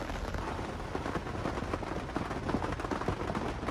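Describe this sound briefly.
Steady rain pattering on a surface, a dense, even patter of drops that neither builds nor fades.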